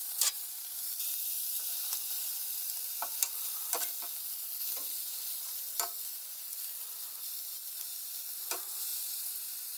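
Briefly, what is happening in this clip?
Beef ribs sizzling steadily on a cast iron grill over hot charcoal briquettes in a camp oven.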